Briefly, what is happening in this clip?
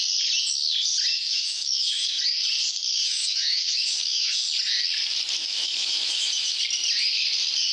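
Recorded swiftlet calls: many birds twittering and chirping in a dense, continuous, high-pitched chatter. It is the kind of 'main sound' recording used as a lure in swiftlet houses.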